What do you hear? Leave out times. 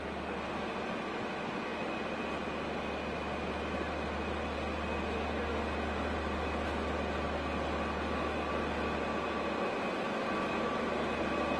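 Irish Rail 201 Class diesel-electric locomotive passing slowly, its EMD two-stroke V12 engine running with a steady low drone and a faint whine on top. The sound is loudest as it draws level.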